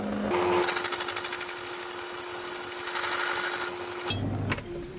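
Myford ML7 lathe running as a boring bar cuts the inner rim of a cast iron flywheel: a steady hum with the hiss of the cut. It stops abruptly about four seconds in, leaving quieter sound with a few faint clicks.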